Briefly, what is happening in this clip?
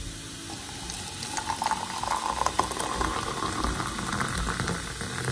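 Stain-remover and bleach powder fizzing and crackling in freshly boiled water, the activating reaction under way.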